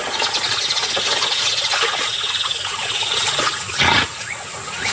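Giant otters feeding in shallow water: a steady wet, watery chewing-and-splashing noise, with one louder short noise about four seconds in.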